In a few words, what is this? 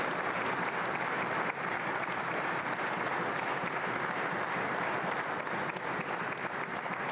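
applause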